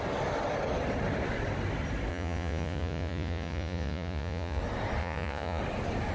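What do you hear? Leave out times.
Road traffic noise.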